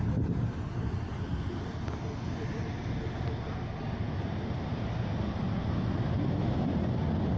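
Outdoor traffic noise: a steady, rumbling wash of passing road traffic that grows slightly louder over the last few seconds.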